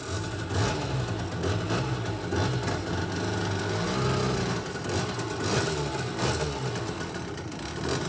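Yamaha DT two-stroke moped engine running unevenly, with a louder burst of throttle near the end.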